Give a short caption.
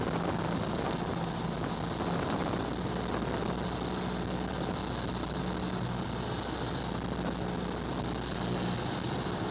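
Cessna 172SP's four-cylinder Lycoming engine and propeller droning, heard from inside the cabin.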